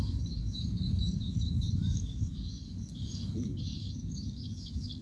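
Insects chirping in the grass, a steady run of high, rapid, repeated chirps over a low rumble, with one sharp click near the end.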